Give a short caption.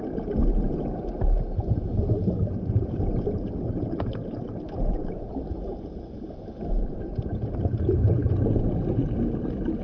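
Scuba diver breathing through a regulator underwater.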